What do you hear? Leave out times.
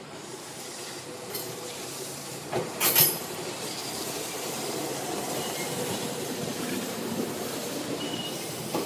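Gakunan Railway 7000 series electric railcar, a rebuilt ex-Keio Inokashira Line car, arriving at a station platform. Its running noise grows as it approaches.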